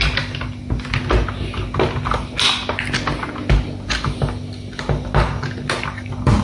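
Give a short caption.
Hard plastic internal parts of a Nerf Rival Roundhouse blaster being handled and fitted into its shell.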